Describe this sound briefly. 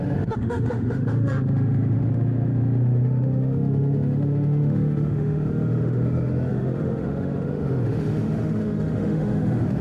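Kawasaki Ninja RR 150's two-stroke single-cylinder engine running under way, heard from the rider's seat, its revs rising and falling as it rides.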